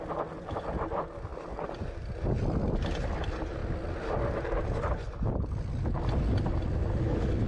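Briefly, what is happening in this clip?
Wind buffeting the camera microphone over the rumble of a fatbike's wide tyres rolling on dirt and rock, with frequent short knocks and rattles from the bike over rough ground.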